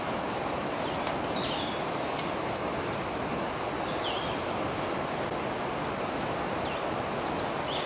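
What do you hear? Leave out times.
Steady outdoor background hiss by a wooded lake.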